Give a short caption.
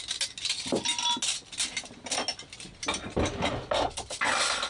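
Dishes and glassware being handled at a small kitchen sink: repeated clinks and knocks of glass jars, a glass bowl and cutlery against each other and the counter.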